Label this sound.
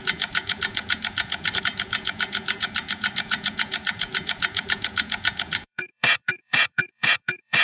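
clicking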